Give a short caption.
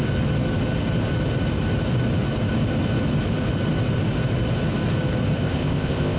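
Cabin noise of a Boeing 737-800 heard from a window seat over the wing during descent: a steady, loud low roar of airflow and the CFM56-7B turbofan engines. Faint steady whining tones sit over the roar.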